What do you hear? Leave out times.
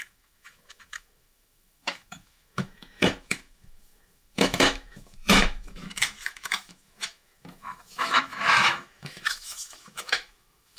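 Fiskars border punch pressed down through the edge of a cardstock sheet.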